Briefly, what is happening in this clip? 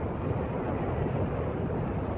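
Steady wind rush buffeting the microphone on a Honda motor scooter riding at about 40 km/h, with the scooter's running and tyre noise blended in underneath.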